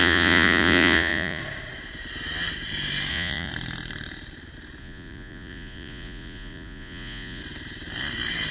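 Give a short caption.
Motocross dirt bike engine heard from an onboard camera, revving up and falling back again and again as it rides the track, with wind and rush noise on the microphone.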